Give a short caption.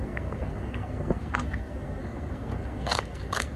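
A cat biting and crunching a round butter cracker: faint small crunches throughout.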